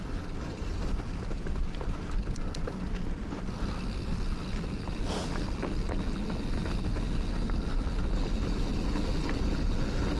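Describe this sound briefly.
Mountain bike riding along a dirt trail: a steady rumble of tyres over the ground, with a few sharp clicks or rattles from the bike, and wind on the microphone.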